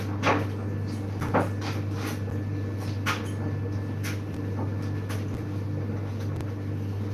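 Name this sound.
appliance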